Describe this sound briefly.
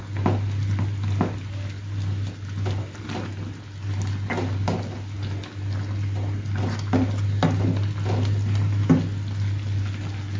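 Wooden spatula stirring crab, shrimp and vegetables in coconut milk in a metal pan, with scattered scrapes and taps against the pan. A steady low hum runs underneath.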